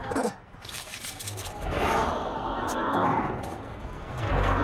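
Cars passing on a two-lane road: tyre and engine noise swells and fades twice, about one and a half seconds in and again about four and a half seconds in.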